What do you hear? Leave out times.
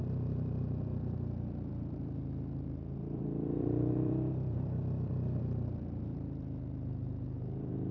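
KTM 1290 Super Adventure S V-twin engine with an aftermarket exhaust, under a rider's throttle: the revs climb several times, each time dropping sharply when the throttle closes.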